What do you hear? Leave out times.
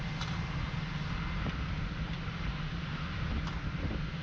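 Steady low mechanical drone of heavy machinery, one unchanging hum over a low rumble.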